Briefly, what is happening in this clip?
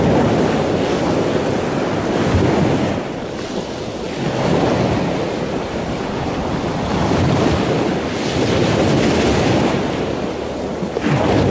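Ocean surf.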